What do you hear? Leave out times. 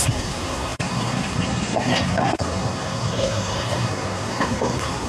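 Insects chirping steadily, with scattered clicks and knocks.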